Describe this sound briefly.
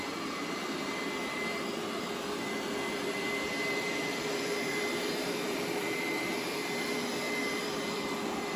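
Hoover SteamVac Dual V carpet cleaner running on a rug, its motor a loud, steady whine with a held high tone.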